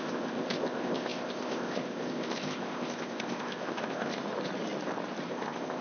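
Steady outdoor street noise, a continuous hiss scattered with faint light ticks and clicks.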